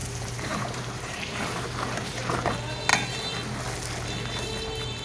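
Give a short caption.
Fish roe in spice paste sizzling and frying in a metal wok while a spatula stirs and scrapes it, with a steady frying hiss and now and then a sharp click of the spatula against the pan.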